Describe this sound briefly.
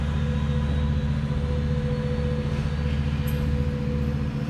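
EMD F125 diesel-electric locomotive pushing a Metrolink commuter train out of the station.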